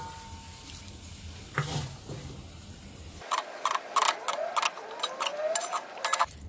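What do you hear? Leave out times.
Kitchen utensil scraping and clicking against a dish, over a steady low hum.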